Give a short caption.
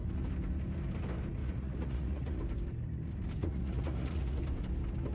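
A rally car's engine running hard on a loose gravel stage, heard from inside the cabin, with frequent sharp knocks and rattles of gravel thrown against the car's underbody.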